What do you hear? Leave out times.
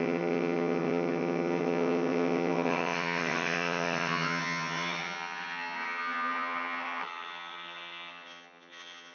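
Two-stroke gasoline engine of a Losi 5IVE-T 1:5-scale RC truck running loudly at a steady speed.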